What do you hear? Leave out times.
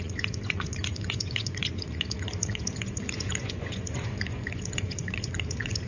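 Cat lapping water from a pet drinking fountain: a quick, steady run of small wet clicks from the tongue over a steady low hum.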